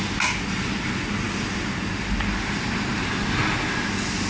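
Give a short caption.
Steady hum of a desktop welding machine's cooling fan and water chiller running.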